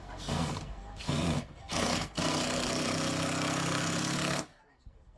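Cordless drill working into the timber framing overhead: three short bursts on the trigger, then one steady run of about two seconds with a whining motor note that stops abruptly.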